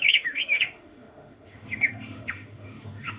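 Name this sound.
bulbul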